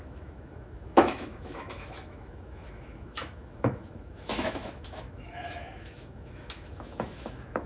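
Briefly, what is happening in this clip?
Handling and rummaging noises.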